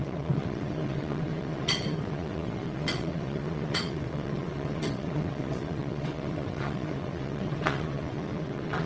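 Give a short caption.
Indesit IDC8T3 8 kg condenser tumble dryer running: a steady hum from the motor and turning drum, with scattered sharp clicks.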